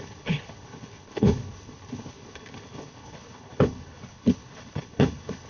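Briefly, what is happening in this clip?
Lumps of bread dough being divided by hand and set down on a flour-dusted cloth on the floor.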